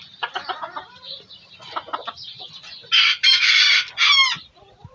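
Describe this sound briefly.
Gamecock roosters clucking in the coop.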